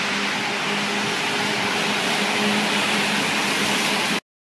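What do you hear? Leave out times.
Traffic on a wet city street: a steady, loud rushing hiss of tyres on the wet road, with a faint engine hum underneath.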